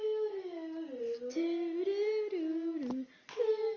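A girl humming a wordless tune in long held notes that glide up and down, with a short break and a sharp tap about three seconds in.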